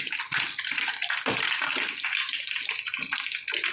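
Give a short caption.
Battered chicken pieces deep-frying in hot oil in a pan: a steady crackling sizzle, with occasional light knocks of tongs against the pan as the pieces are turned.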